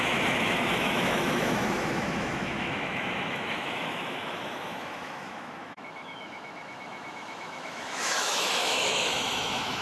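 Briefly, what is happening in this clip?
A soft, steady hiss of freezing rain and sleet falling.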